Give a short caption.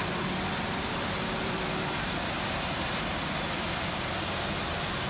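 Claas Jaguar self-propelled forage harvester running under load while chopping corn and blowing silage into a tractor-drawn wagon: a steady engine drone over a loud rushing of chopped crop.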